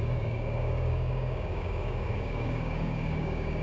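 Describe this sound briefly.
Motor vehicle driving, heard from on board: a steady low rumble under a high whine.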